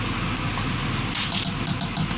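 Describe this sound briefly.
A utensil clicking against a stainless steel pot in several bursts of quick taps, as lumps of blended yam paste are dropped into the soup to thicken it, over a steady background hum.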